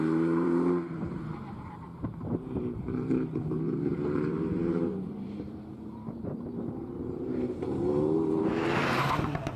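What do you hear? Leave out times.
Renault Mégane RS's turbocharged four-cylinder engine revving hard and dropping back again and again as the car is driven fast through a cone course.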